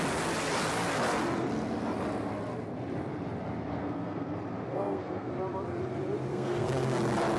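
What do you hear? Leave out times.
Methanol-burning sprint car engines running hard on a dirt oval.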